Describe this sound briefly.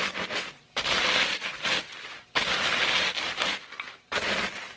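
Saltine crackers crackling and crunching inside a plastic bag as a wooden rolling pin crushes them, in about six long rolling strokes with short breaks between.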